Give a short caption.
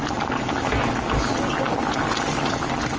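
Water at a rolling boil in a stainless steel pot of corn cob pieces, a steady bubbling crackle.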